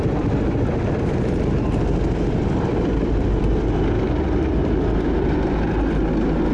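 Three CH-53E Super Stallion heavy-lift helicopters flying past in formation, their rotors beating with a loud, steady, rapid chop.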